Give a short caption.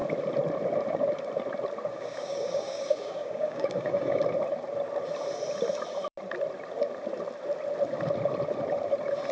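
Scuba diver's breathing heard underwater through the camera housing.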